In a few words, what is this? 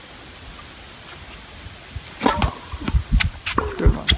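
tennis ball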